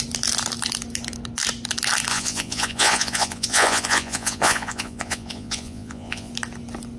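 Foil trading-card pack wrapper being torn open and crinkled in the hands: a dense run of sharp crackles for about five seconds, then only faint scattered rustles as the cards come out. A steady low hum runs underneath.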